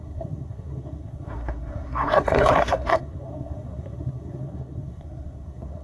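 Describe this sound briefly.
Yamaha YZ250F dirt bike's single-cylinder four-stroke engine idling steadily.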